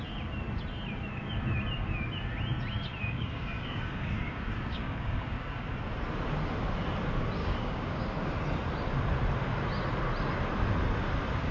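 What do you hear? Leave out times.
Outdoor ambience.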